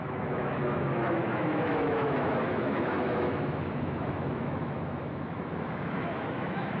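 A jet airliner, American Airlines Flight 11 (a Boeing 767), flying low overhead. Its engine noise swells within about a second and stays loud, and its pitch falls as it passes.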